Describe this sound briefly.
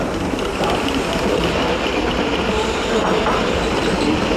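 Gauge 1 live-steam model train rolling past close by, its wheels rattling and clicking over the rails as the coaches run by.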